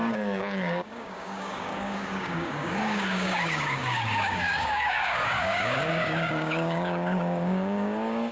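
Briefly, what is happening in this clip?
Rally car engines revving hard, their pitch climbing and falling again and again through gear changes and braking as several cars in turn drive the stage at speed. Tyres squeal and skid in the corners.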